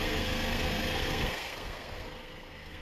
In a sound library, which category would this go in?
Sound effects > Other mechanisms, engines, machines